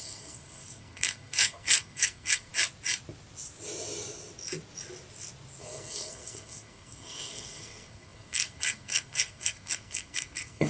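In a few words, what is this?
razor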